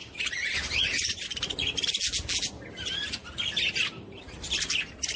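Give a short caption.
Budgerigar warbling.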